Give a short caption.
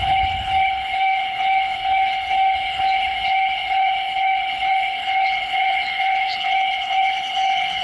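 A freight train rolling away down the line.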